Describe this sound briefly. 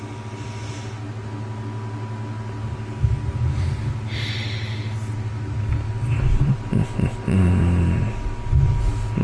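A man breathing near the microphone.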